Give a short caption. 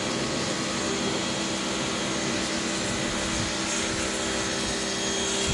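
Pressure washer running steadily, its high-pressure jet spraying the wooden deck boards with a constant hiss over the pump's hum.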